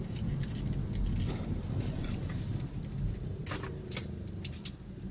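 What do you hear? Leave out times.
Car engine and road rumble heard from inside the cabin through a dashcam microphone, low and steady.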